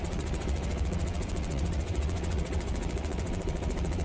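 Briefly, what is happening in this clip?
Helicopter engine and rotor noise heard from inside the cabin in flight, a loud steady drone.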